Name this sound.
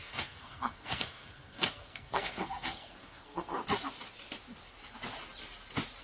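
weed clearing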